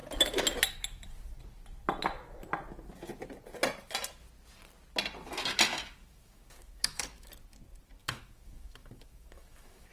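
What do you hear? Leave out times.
Small metal clinks and scrapes of coffee cezves and a spoon on a sand coffee-heater tray as ground coffee is spooned out.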